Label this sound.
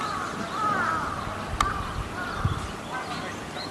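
animal calls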